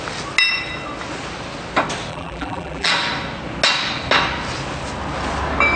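Heavy steel press plate and steel mandrel being set down and shifted on the bed of a hydraulic shop press: several sharp metal clanks, a couple ringing briefly, then a quick cluster of knocks near the end. This is the press being set up to press a new bearing race into the axle bearing housing.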